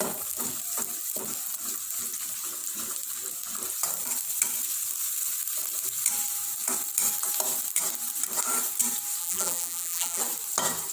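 Chopped shallots, garlic and green chilies sizzling in hot oil in a wok, with a metal spatula scraping and tapping against the pan again and again as they are stir-fried. The aromatics are being sautéed until fragrant.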